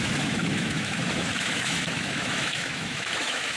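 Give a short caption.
Steady rush of flowing river water.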